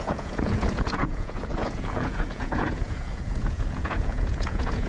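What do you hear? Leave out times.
Wind buffeting the microphone over the rumble and rattle of a mountain bike riding down a rough dirt trail, with many short clattering knocks as the tyres hit bumps.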